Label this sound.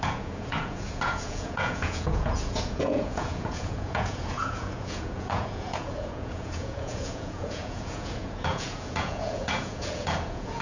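bat and ball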